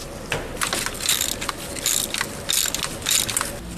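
Hand socket ratchet backing out a bolt on an automatic transmission's valve body: several short, faint runs of ratcheting clicks and metal scraping.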